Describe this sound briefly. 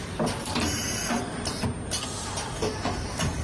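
Automated stator laser welding machine cycling: its pneumatic clamps and slides clack and knock irregularly, with short bursts of air hiss, over a steady machine hum.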